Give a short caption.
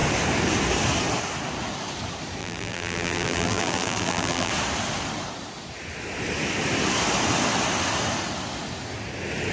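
Small waves breaking and washing up a sandy beach.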